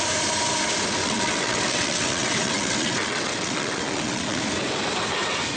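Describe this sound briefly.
Union Pacific diesel freight train.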